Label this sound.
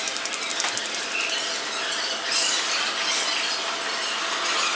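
squeak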